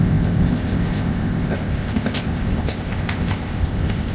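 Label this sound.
outdoor ambience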